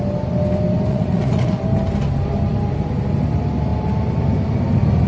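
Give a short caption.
MAN 18.280 city bus under way at road speed.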